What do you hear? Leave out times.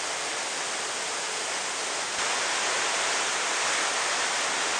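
Steady rushing of a waterfall, an even hiss of falling water.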